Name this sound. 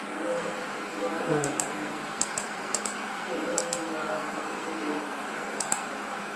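clicks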